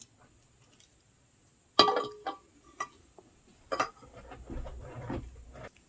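Small knife clinking against a steel bowl as something is cut into it: one sharp ringing clink about two seconds in, then a few lighter clicks. Low rustling of movement follows.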